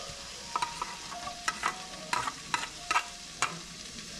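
Thinly sliced sea cucumber sizzling in butter in a frying pan, over a steady high hiss. About a dozen sharp clicks and short scrapes of a metal utensil against a ceramic plate and the pan cut through it, as chopped garlic is pushed off the plate into the pan.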